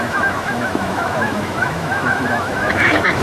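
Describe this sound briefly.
Geese honking: faint honking from a flock overhead.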